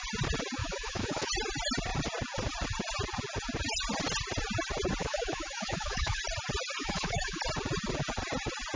India, Maharashtra, Mumbai, Mahalaxmi Dhobi Ghat, Rub, laundry